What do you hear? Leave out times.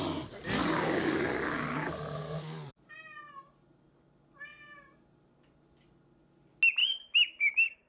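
A run of different animal calls, one after another with abrupt cuts.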